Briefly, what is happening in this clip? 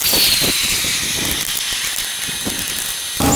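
Metal clicks and knocks of doorknob and deadbolt hardware being fitted into a steel exterior door.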